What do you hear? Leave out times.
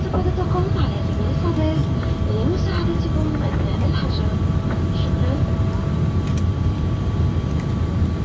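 Steady in-flight cabin noise of a Boeing 787-8 heard from a window seat over the wing: a deep, even roar of the jet engines and airflow, with a few faint steady tones over it.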